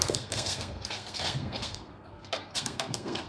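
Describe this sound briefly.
Pembroke Welsh corgis moving about on the floor: irregular scuffling and quick clicks in bunches, with short lulls between them.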